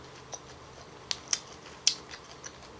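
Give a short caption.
Close-miked eating sounds: biting and chewing a rice-paper roll of chewy fish cake and duck egg, heard as scattered sharp wet mouth clicks and smacks over a faint steady low hum.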